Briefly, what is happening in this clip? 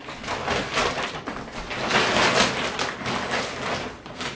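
Rustling of a large reusable shopping tote and the clothes inside it as they are rummaged through and pulled out, in several spells.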